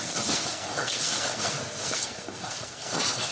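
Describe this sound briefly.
Irregular rustling and soft knocks of blankets and bedding being handled, with footsteps on a hard floor.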